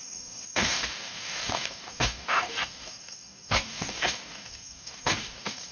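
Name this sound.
chopping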